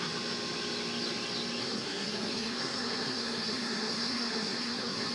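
Steady background hum made of a few fixed tones, with a steady high drone above it.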